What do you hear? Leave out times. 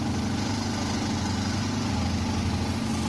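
Small engine of a homemade all-terrain vehicle running under load as it drives through swamp water.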